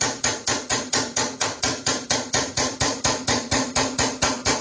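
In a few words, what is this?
hammer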